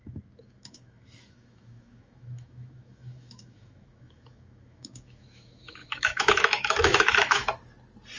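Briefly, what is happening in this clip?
Typing on a keyboard close to the microphone. A few scattered key clicks come first.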